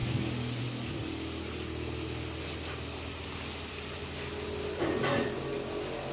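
Chicken in soy sauce sizzling and simmering in a wok, a steady hiss, with one short knock about five seconds in.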